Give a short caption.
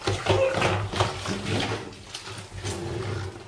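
Rubber boots trampling wet lettuce and other food on a bathtub floor: a continuous, irregular run of squashing, crunching steps.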